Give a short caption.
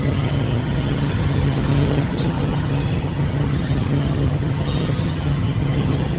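Freight cars of a long BNSF intermodal train rolling past.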